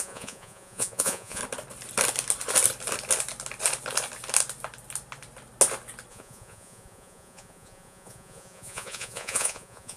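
Plastic snack bag crinkling and crackling in bursts as it is pulled, twisted and bitten at by someone struggling to tear it open, with one sharp crack a little past halfway and a quieter lull before more crinkling.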